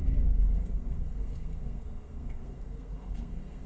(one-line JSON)
{"title": "Utena, Lithuania, inside the flag pole", "date": "2022-07-28 16:35:00", "description": "Bicycling with my son. Stopped for coffe at local stadium. I saw three flagpoles nearby, went to checl for sound:) A pair of little holes in the pole - just right place to put my micro Uši mics...", "latitude": "55.52", "longitude": "25.61", "altitude": "107", "timezone": "Europe/Vilnius"}